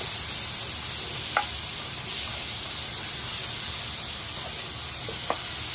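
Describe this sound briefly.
Food sizzling steadily in a hot frying pan.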